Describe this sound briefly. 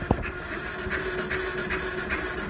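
Cogent DR790 single-cylinder engine being turned over on its electric starter with no fuel in the carburettor.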